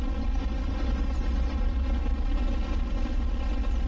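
A steady, loud, engine-like rumbling drone with a buzzy hum layered over it, unchanging throughout.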